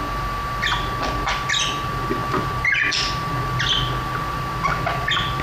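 Budgerigars giving short, sharp chirps and squeaks at irregular intervals, with a louder cluster about two and a half seconds in.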